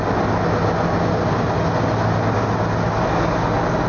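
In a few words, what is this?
freight train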